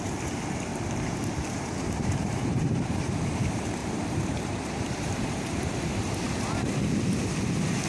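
Ocean surf washing in with wind buffeting the microphone: a steady, rumbling rush of noise.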